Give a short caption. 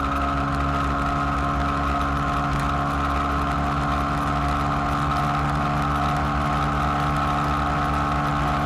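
Motorcycle engine running at a steady highway cruising speed, one even engine note over a low wind rumble on the microphone.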